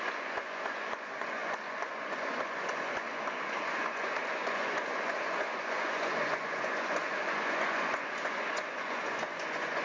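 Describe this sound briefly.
Audience applauding steadily.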